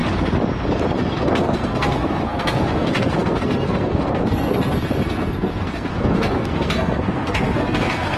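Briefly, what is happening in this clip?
Long freight train of tank cars rolling past, its steel wheels clicking over the rail joints.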